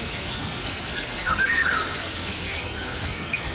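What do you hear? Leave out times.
Birds chirping over a steady outdoor hiss.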